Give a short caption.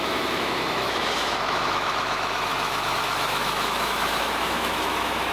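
Large farm tractor's engine running steadily at a constant speed.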